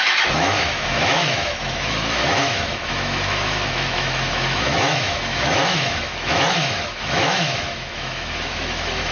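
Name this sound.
motorcycle engine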